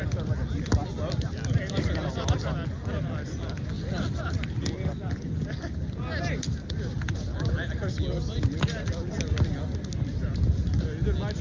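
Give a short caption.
Beach volleyball rally: sharp slaps of hands and forearms striking the ball over a steady background of many people's voices.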